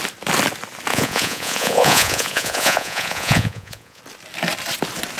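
Footsteps crunching in snow: irregular crunches as someone walks, with short pauses between them.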